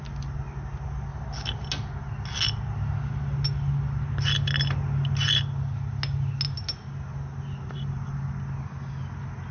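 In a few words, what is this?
bolts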